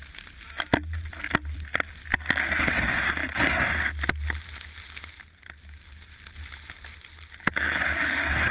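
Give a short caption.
Skis sliding over packed snow with wind rushing over the camera's microphone as a skier runs downhill.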